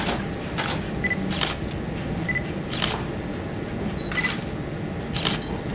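Still cameras photographing: about seven shutter clicks at uneven spacing, most of them just after a short high autofocus-confirmation beep, over a low room murmur.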